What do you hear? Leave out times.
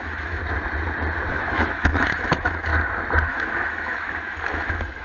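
Surf whitewater rushing and churning around a foam surfboard as it is carried through breaking waves, picked up by a camera mounted on the board's nose, with sharp slaps of water on the camera.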